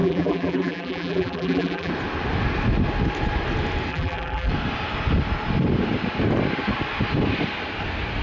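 Jet airliner engines running, a continuous rush with an uneven low rumble.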